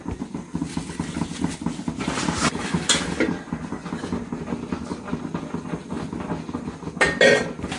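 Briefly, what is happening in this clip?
Scattered clicks and clinks of a knife and fingers on a steel plate as a block of paneer is cut into cubes and handled, over a steady low hum.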